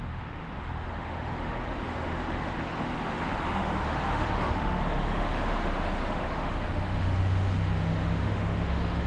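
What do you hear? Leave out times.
A car passing on the road.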